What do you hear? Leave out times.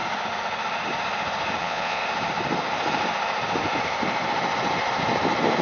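John Deere 8RT-series tracked tractor running steadily under load as it pulls a cultivator through the soil, a continuous engine drone.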